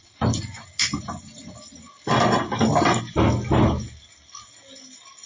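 Kitchen handling noise at a stovetop pan: several short clatters and knocks with a few sharp clicks, irregularly spaced with quiet gaps between.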